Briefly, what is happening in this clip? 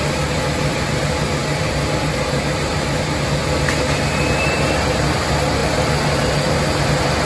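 Steady droning hum of boiler-house machinery around an insertable water cannon.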